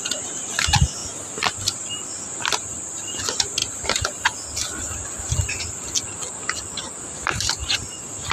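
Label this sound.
footsteps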